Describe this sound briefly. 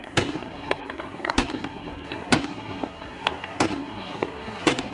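Fireworks going off.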